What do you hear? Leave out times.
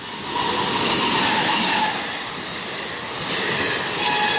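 Indian Railways express with ICF coaches approaching and passing at speed.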